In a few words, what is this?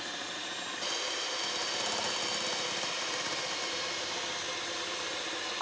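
hand mixer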